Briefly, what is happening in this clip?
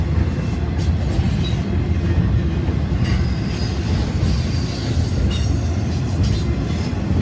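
BNSF intermodal freight train passing at speed.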